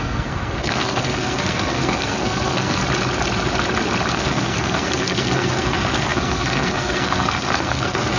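A pot of Edikang Ikong soup bubbling and simmering on the stove, a steady crackling hiss that comes in about half a second in.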